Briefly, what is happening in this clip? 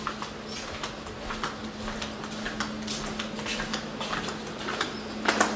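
Footsteps tapping along a hard floor in a series of irregular short clicks, over a steady low hum.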